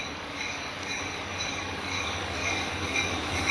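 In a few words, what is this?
train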